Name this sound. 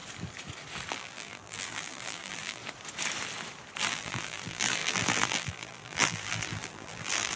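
footsteps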